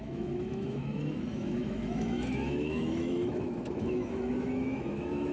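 Electric drive motor (a 144-volt Hyper9) of an EV-converted Fiat X1/9 whining and rising in pitch as the car accelerates hard, heard from inside the cabin under steady road and wind rumble.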